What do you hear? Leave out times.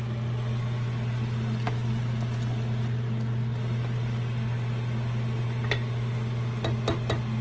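Steady low electrical hum from a kitchen appliance at the stove, with a utensil clinking against a cooking pot.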